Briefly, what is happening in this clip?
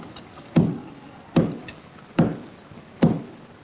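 Wooden washing paddle beating wet laundry on concrete.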